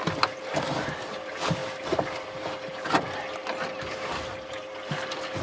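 Irregular clicks and knocks of gear and movement in a small fishing boat, over a steady faint hum.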